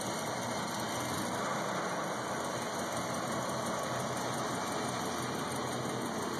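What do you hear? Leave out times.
Volvo 245 engine running with the hood open during a Seafoam intake-cleaning treatment, a steady churning run, like a big old washing machine.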